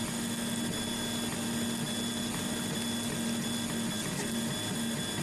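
Printrbot Simple 3D printer printing: its stepper motors hum at steady pitches that jump up and down as the head and bed change moves. A single tick about four seconds in.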